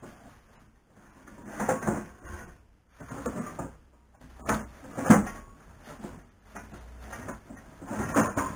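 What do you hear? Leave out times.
Irregular bursts of knocking, rubbing and sliding as the parts of an OX CNC router (aluminium extrusion frame, gantry and carriage) are handled and moved.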